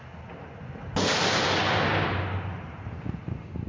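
A single 9mm shot from a Glock 17 pistol fitted with a compensator, about a second in. The crack rings out through the indoor range and dies away over the next second or so.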